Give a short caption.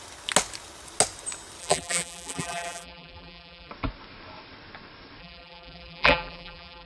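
Batoning: a round wooden club strikes the spine of the small fixed-blade Heidi Production Knife No.1 to drive it through a split piece of wood, giving sharp wooden knocks.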